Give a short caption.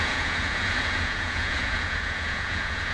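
Motorcycle on the move, heard from a camera on its handlebars: wind rush over the microphone with the engine's low running hum underneath.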